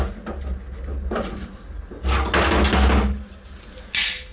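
Clacks and knocks of a metal jig mold and freshly cast lead jigs being handled on a workbench, with a louder clatter midway and a sharp click near the end.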